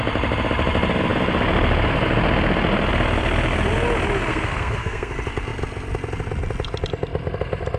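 Paramotor engine and propeller running loud and steady. It eases off a little about halfway through and cuts out suddenly just before the end.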